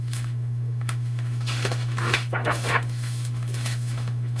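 Pages of a hardcover picture book being handled and turned: a few short papery rustles and taps, most of them between about two and three seconds in. A steady low electrical hum runs underneath.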